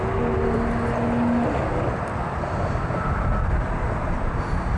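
Low outdoor rumble, with a steady engine hum that stops about two seconds in.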